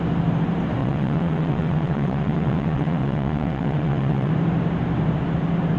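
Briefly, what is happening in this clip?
KiHa 75 diesel railcar's engine idling while the train stands at a platform, heard from inside the car as a steady low hum that does not change.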